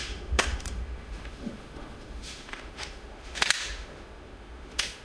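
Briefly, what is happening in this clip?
Gunshots fired at irregular intervals, each a sharp crack with a short echo.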